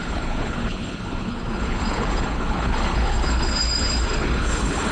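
Steady low rumble of city background noise, with faint, thin high-pitched squeals through the middle of it.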